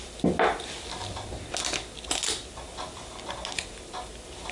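Light clicks and taps of nail-stamping tools (scraper and stamper) against a metal stamping plate. A handful of short knocks is spread over a few seconds, the loudest about half a second in.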